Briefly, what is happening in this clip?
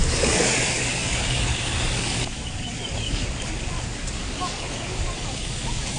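Small waves lapping and washing on a sandy shore, a steady hiss.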